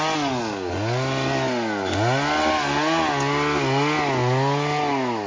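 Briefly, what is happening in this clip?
Two-stroke chainsaw cutting wood, its engine pitch rising and falling again and again as it revs and is pulled down under load.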